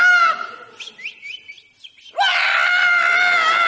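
A person's high-pitched held scream that breaks off about half a second in, then a few short squeaky chirps. A second long scream on a steady pitch starts a little past halfway.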